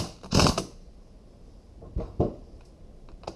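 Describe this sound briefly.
Pneumatic impact wrench hammering in short bursts on a socket and extension on the hydraulic lift cylinder.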